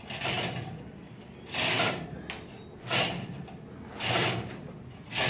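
Ratchet wrench being worked in short strokes, a rasping ratchet sound about once a second, five times.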